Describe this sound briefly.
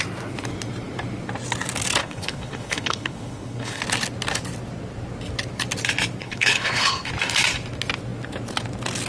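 Scissors snipping through the thin, shiny magnetic disk of a floppy disk, with the crinkle of the cut plastic.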